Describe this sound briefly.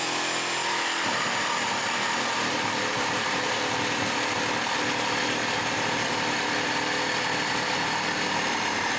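Jigsaw mounted blade-up under a jigsaw table, running continuously and sawing through a 5 cm thick piece of wood. Its motor note shifts a few times as the cut goes on.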